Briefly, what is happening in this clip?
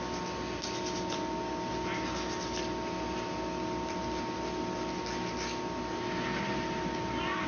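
Soft rustling and rubbing of a sleeping bulldog puppy stirring against couch fabric, with scattered faint clicks over a steady hum.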